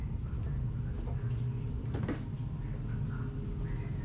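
Steady low hum and rumble inside a stationary Hitachi Rock (ETR 621) regional train, with a single knock about two seconds in.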